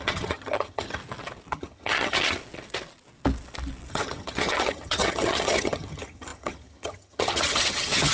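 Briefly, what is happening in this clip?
Foil trading-card pack wrappers being torn open and crinkled in scattered faint bursts.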